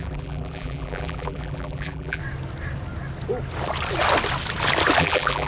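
Water splashing and slapping at the creek surface as a hooked brown trout strikes the hopper fly and thrashes, starting about three and a half seconds in.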